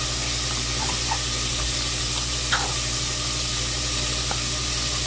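Steady hiss with a low hum, and a couple of faint clicks from a spoon mixing shredded crab stick and mayonnaise in a bowl, once about two and a half seconds in and once near the end.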